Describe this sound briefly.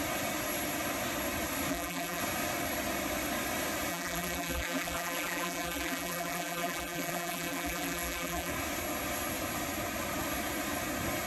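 Boeing 757's tail-mounted gas-turbine auxiliary power unit running steadily, a constant whine of several steady tones over a rushing exhaust.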